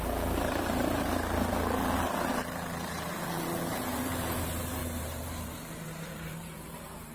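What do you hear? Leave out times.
Helicopter lifting off and flying away.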